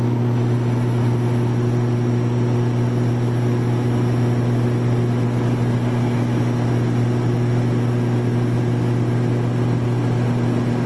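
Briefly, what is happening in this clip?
Steady drone of a CASA C-295's two turboprop engines and six-bladed propellers, heard inside the cabin in flight. It is a loud, even hum with a strong deep propeller tone and a higher overtone, over a constant rush of airflow and engine noise.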